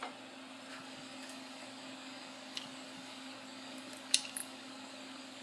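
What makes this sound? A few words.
cordless drill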